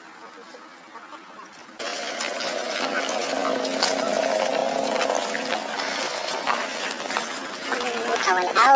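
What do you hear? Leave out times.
Macaques calling.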